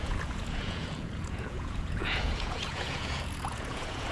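Wind buffeting the microphone in a steady low rumble, with water lapping against a kayak's hull.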